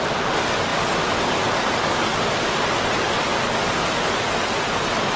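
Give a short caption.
Steady rain falling into puddles: an even hiss without separate drops standing out.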